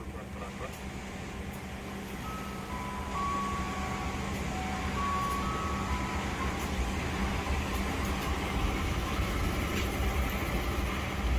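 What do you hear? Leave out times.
Ex-Tokyo Metro 6000-series electric commuter train rolling slowly along the platform.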